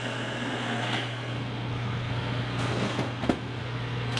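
Countertop blender running steadily, pureeing cooked summer squash while grapeseed oil is poured in, with a few knocks near the end as the jar is handled.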